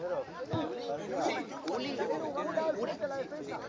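Several people talking at once close by, an overlapping chatter of voices in Spanish.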